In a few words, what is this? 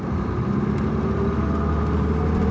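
bus engine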